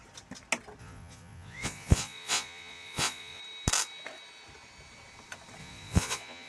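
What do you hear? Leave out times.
Plasma cutter cutting sheet steel.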